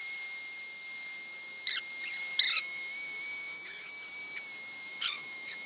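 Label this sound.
hair dryer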